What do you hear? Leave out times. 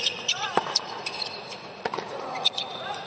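A hard-court tennis rally: the ball is struck by racquets over and over and bounces, with shoe squeaks on the court.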